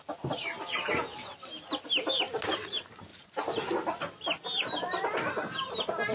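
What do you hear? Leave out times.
Domestic chickens clucking, with many short chirps coming and going.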